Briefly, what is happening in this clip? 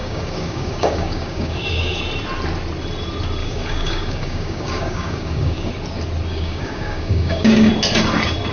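A long metal spatula scrapes and knocks against a black iron karahi as raw chicken pieces are stirred into a simmering gravy.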